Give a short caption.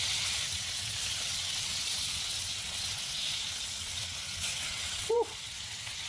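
Flour-coated flathead fillets sizzling in hot oil in a frying pan as they are turned with tongs, a steady frying hiss.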